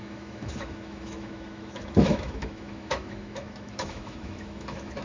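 Timber truck's loader crane setting a heavy wooden log mat down on the load: one loud wooden thud about two seconds in, then a few lighter knocks, over the steady hum of the truck's engine driving the crane hydraulics.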